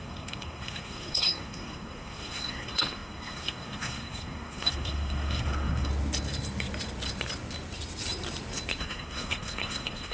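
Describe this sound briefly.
Small metal parts of a nitrous oxide transfer pump clicking and clinking as its spring and plunger are handled and fitted back in.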